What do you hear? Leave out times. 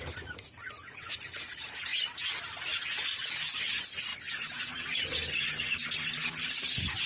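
Cockatiels chirping and squawking in a dense, continuous high-pitched chatter while they bathe under a water spray.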